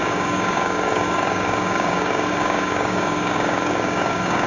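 Low-wattage (80–100 W) mini table saw running with no load, a steady motor hum with a few fixed tones.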